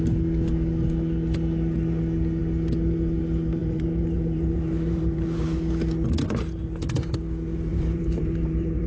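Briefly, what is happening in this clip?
Small Tohatsu outboard motor running steadily at low throttle.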